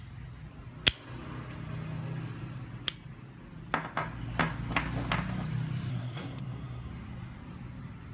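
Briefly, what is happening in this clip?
Aluminium locking carabiners being handled.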